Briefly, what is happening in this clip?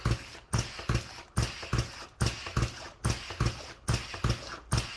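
Air-driven Tesla (Hibar) 2BR-FC20 dosing pump cycling on a dispensing test.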